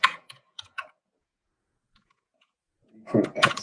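Computer keyboard typing: a quick run of about half a dozen sharp keystrokes in the first second, then quiet.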